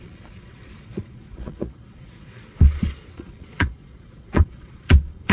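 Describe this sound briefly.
Hard board panels knocking and clacking as they are handled and fitted together in a car's cargo area.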